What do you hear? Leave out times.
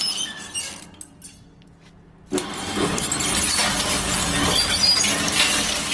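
A crushing machine breaking something brittle: dense crackling, snapping and clinking.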